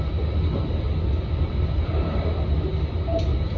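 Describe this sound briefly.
Electric train running along the line, a steady low rumble of wheels on rail.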